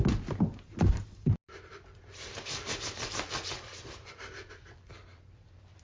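Several loud thumps in the first second and a half, then a rustling, scraping noise for about two seconds that fades out.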